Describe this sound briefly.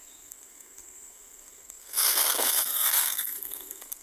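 Thin steel wire being pulled tight and twisted around a rubber tree's trunk. There are a few faint clicks.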